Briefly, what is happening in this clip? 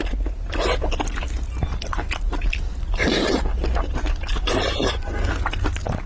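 Close-miked eating: chewing and biting through mouthfuls of braised eggplant, green peppers and noodles, with a wooden spoon scraping and knocking against a glass bowl. About a dozen sharp, loud mouth and spoon sounds come at irregular intervals over a steady low hum.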